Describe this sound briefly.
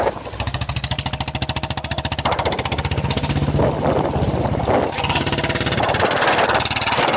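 Single-cylinder Royal Enfield motorcycle engine running while ridden, with a rapid thumping beat. The engine note rises and falls several times as the throttle is opened and eased.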